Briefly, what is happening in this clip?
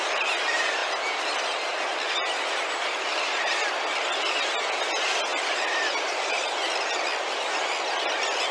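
A large flock of seabirds calling at once: many overlapping calls merge into a steady din, with a few single calls standing out here and there.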